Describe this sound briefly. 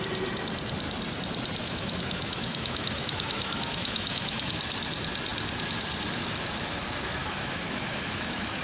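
Rooftop impact sprinklers spraying water with a fast, steady ticking and the hiss of the spray.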